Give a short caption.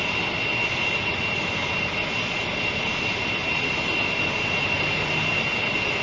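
Steady running noise of an articulated lorry's diesel engine as the heavy goods vehicle moves slowly, with a constant high-pitched whine over it and no impacts.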